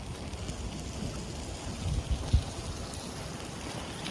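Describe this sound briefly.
Steady hiss and patter of falling wet snow.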